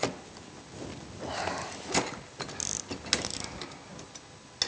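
Irregular metal clicks and short scrapes from a hex key working the Allen-head bolts of an adjustable snowmobile handlebar riser.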